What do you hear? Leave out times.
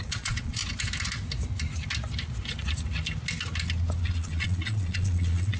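Light, irregular metallic clicks and ticks as the oil pan's drain plug is threaded back in by hand, over a steady low hum.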